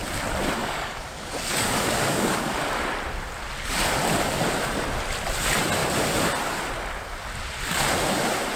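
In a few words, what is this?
waves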